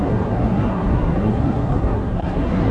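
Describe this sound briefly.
Sea waves surging against a rocky shore and washing in and out of a hole in the rock ledge, a continuous rushing with wind buffeting the microphone.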